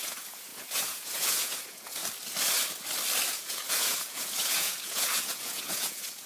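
Footsteps crunching and rustling through a thick layer of dry fallen autumn leaves, one crunch with each step at a steady walking pace.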